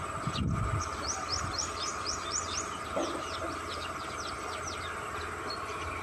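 A bird singing a quick run of high, downward-slurred notes for about two seconds, trailing off fainter, over a steady drone of insects. A low thump comes about half a second in.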